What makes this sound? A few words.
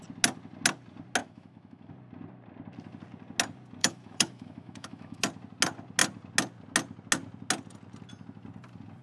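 clicking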